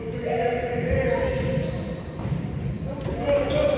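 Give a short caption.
Basketballs bouncing on a hardwood gym floor during a youth game, with players and spectators calling out over it, all echoing in a large hall.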